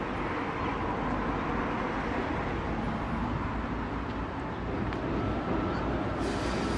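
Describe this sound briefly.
A passenger train of 25G coaches hauled by an HXD1D electric locomotive passing on the line, its wheels running on the rails in a steady dense rumble.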